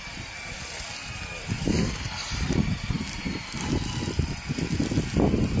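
Lely Vector automatic feeding robot driving slowly over a snow-covered track. From about one and a half seconds in, a louder, irregular low rumbling and crunching sets in.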